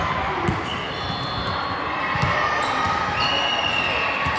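A ball thudding on a hard indoor court floor about three times, at uneven intervals, with a few short high squeaks over a steady hall din.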